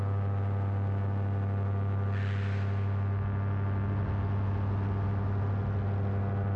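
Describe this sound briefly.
Paramotor engine and propeller running at a steady cruising throttle, one constant droning tone.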